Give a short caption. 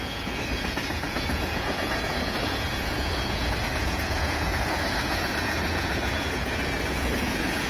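Union Pacific freight train's covered hoppers and tank cars rolling past close by: a steady, loud rumble and clatter of steel wheels on the rails.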